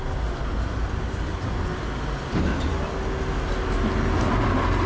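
Street ambience with a motor vehicle's engine running as a steady low rumble and hum, a sudden thump about two and a half seconds in, and the noise growing louder near the end.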